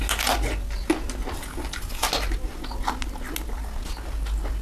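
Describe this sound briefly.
A person biting into and chewing a raw apple, with sharp crunching clicks.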